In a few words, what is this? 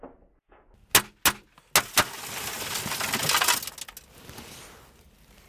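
pistol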